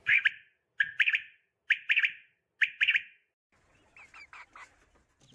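A bird calling loudly four times, about a second apart, each call made of two or three quick harsh notes. A few fainter, gliding calls follow in the second half.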